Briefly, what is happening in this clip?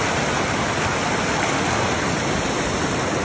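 Glacier-fed mountain river rushing steadily over rocks and through shallow rapids.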